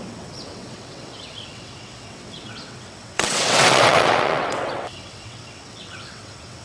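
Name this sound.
rifle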